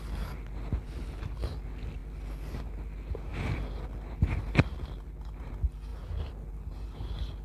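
Hair rustling as a wide-tooth comb and fingers work through loose curls close to a clip-on microphone, with scattered soft knocks. The sharpest knocks come about four seconds in.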